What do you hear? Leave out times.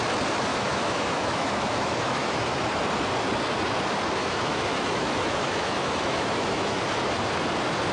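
A mountain stream's falls cascading over boulders: a loud, steady rush of water that never lets up.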